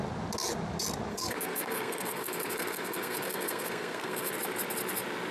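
Socket ratchet with an extension clicking as it backs out a 10 mm mirror-mount bolt: a few separate clicks, then a long run of quick, light ticks.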